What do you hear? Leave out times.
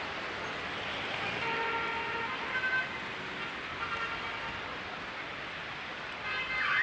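Steady outdoor urban background noise in an old camcorder recording.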